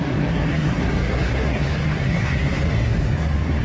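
A steady low mechanical hum, as of a motor or engine running.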